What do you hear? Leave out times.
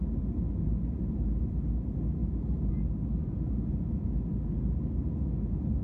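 Steady low rumble of jet engines and rushing air heard inside the cabin of a Peach Airbus A320-family airliner climbing out after takeoff, with a faint steady hum over it.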